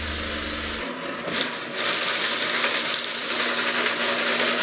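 A vehicle engine idles for about a second, then cuts off. From about one and a half seconds in, an electric drum drain-cleaning machine runs steadily while clearing a blocked sink drain: a motor hum under the loud rattle and grind of the spinning steel cable in its drum.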